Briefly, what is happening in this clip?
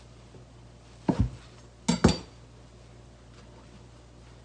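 A kitchen knife knocking against a plastic cutting board as deep-fried tofu is cut into triangles and handled: a handful of short, irregular knocks.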